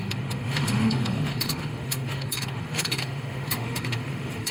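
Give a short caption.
Metal clinks and taps of a spanner and bolt on the idler pulley of a bus engine's belt drive, over a steady low engine hum.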